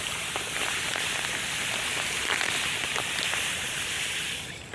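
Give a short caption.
Granulated cane sugar pouring from a plastic bag into a bucket of water and muscadine grapes: a steady hiss of grains hitting the water.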